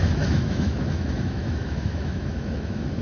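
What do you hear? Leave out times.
CSX mixed freight train's boxcars rolling past close by: a steady low rumble of steel wheels on rail.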